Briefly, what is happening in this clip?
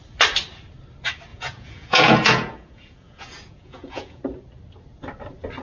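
Sharp separate clicks and knocks of metal and plastic parts being handled under a van.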